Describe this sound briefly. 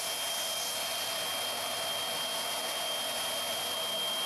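Cordless battery-powered air inflator pumping air into the tube of an inflatable boat through its valve.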